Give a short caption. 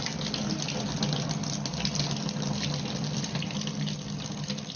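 Kitchen tap running a thin stream into a sink, with a steady low hum under the hiss and small splashes as a cat drinks and bites at the stream.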